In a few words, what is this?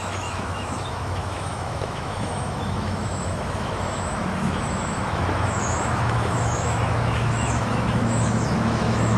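birds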